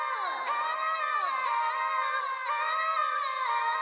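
Sped-up, high-pitched a cappella female vocals without clear words: held notes layered with short falling slides about once a second, in a large, echoing arena-like reverb.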